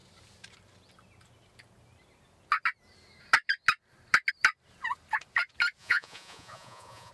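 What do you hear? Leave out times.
Wild turkey gobbler gobbling repeatedly: loud, rapid rattling gobbles in several runs.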